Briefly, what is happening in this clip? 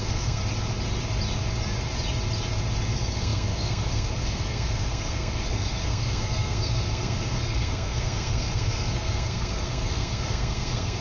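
A Presa Canario dog chewing raw chicken, with small irregular crunches and clicks of bone and teeth scattered throughout, over a steady low hum.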